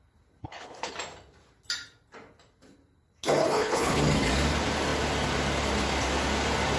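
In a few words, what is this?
tractor engine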